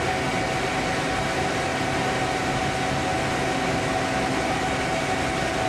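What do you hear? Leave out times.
Steady fan hum.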